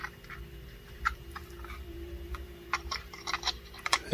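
Small faint clicks and scratches of hands working a Ring doorbell's circuit board loose from its plastic housing, over a steady electrical hum. Near the end a man's voice gives a short, loud wordless hum.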